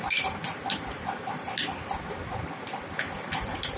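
Metal spoon stirring a thick paste in a ribbed glass bowl, clicking and scraping against the glass in irregular ticks, with a few louder clinks.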